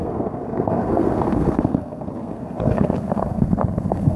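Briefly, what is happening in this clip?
A shallow stream murmuring gently while a small bird repeats short high chirps, with a few sharp clicks along the way.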